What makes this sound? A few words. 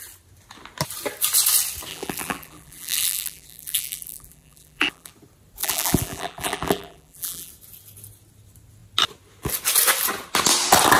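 shaken container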